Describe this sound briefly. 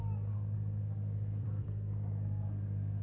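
Vintage farm tractor engine running at a steady low drone while towing a loaded hay wagon, with children's voices faint behind it.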